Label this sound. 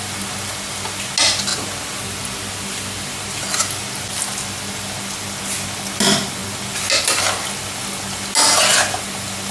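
stirring pot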